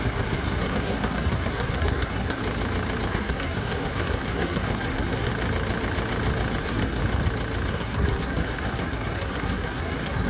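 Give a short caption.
Land Rover Defender's Puma 2.4 TDCi four-cylinder turbodiesel idling steadily on its first run after a rebuild, with a ticking from hydraulic tappets not yet full of oil.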